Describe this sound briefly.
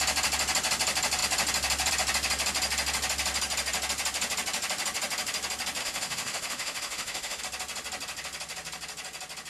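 Homemade steam engine running fast on 20 psi of steam, beating in a rapid, even rhythm with a hiss of escaping steam.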